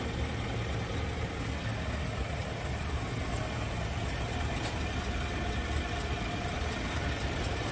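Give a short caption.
Scania P280 truck's five-cylinder diesel engine idling steadily.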